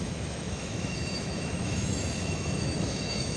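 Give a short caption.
CSX freight train of covered hopper cars rolling past: a steady low rumble of wheels on rail.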